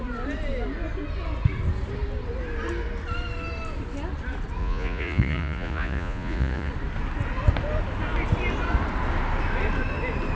Treptower Str., Berlin - playground
playground ambience at Treptower Strasse. this recording is part of a sonic exploration of the area around the planned federal motorway A100.
(SD702 DPA4060)